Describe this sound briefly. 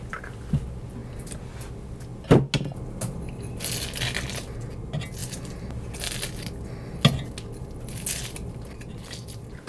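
A knife cleaning small wet fish over a steel pot of water: repeated short scraping strokes, with a few sharp clinks of metal on the pot.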